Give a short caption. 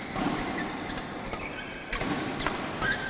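Badminton doubles rally.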